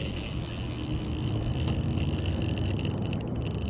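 Spinning reel being cranked against a hooked fish, a steady whine from the reel over low rumbling noise, the whine fading about three seconds in.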